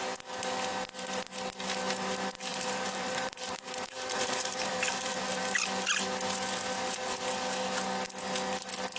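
Ratchet of a click-type torque wrench ticking in short runs as the rod cap bolts on a Continental Z129 crankshaft are tightened to about 43 ft-lb, with two sharper metallic clicks near the middle. A steady low hum runs underneath.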